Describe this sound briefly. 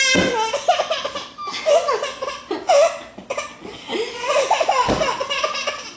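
Baby laughing hard in repeated belly laughs.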